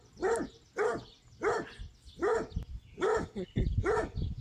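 A dog barking repeatedly at a steady pace, about one bark a second, with a low rumble near the end.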